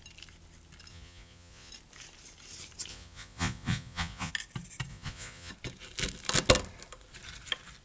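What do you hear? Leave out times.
Crispy roasted potatoes crunching.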